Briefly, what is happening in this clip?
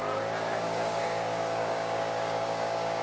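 Backpack leaf blower revving up and running at a steady high speed with a strong rush of air.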